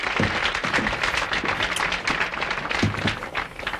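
Applause from many clapping hands running on while a guest takes her seat, with a few faint murmured words underneath.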